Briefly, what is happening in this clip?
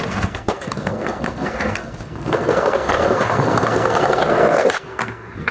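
Skateboards rolling on concrete sidewalk, with repeated sharp tail pops and wheel landings as skaters ollie over a root-heaved slab.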